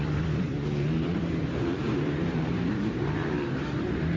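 Motorcycle engines running, their revs rising and falling, over a steady engine hum.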